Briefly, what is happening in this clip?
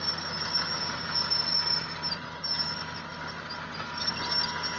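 Hitachi hydraulic excavator working under load, its diesel engine running with a steady high hydraulic whine as the arm swings and shakes a large stump.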